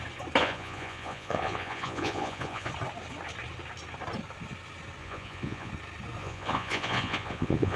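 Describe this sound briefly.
JCB 3DX backhoe loader's diesel engine running steadily as its backhoe bucket digs and drags through a pile of rocks, with irregular clatter and knocks of stones scraping and tumbling.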